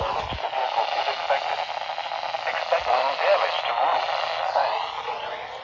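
A radio playing a faint broadcast voice through its small speaker, thin and heavily mixed with static hiss. A low thump comes right at the start.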